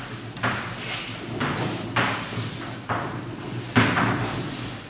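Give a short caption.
Chalk writing on a blackboard.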